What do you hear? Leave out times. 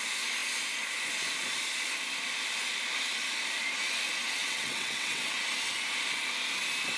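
Kamov coaxial-rotor helicopter running on the ground, its turbine engines giving a steady rush with a high whine that climbs slowly in pitch as the engines speed up.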